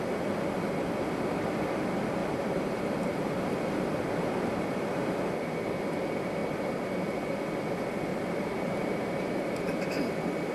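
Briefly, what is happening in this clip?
Steady rush of wind and road noise inside a moving car buffeted by strong thunderstorm outflow winds.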